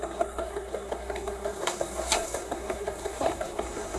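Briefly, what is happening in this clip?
Small electric motor of a rotating display turntable running steadily, with an even, pulsing hum and a few faint clicks.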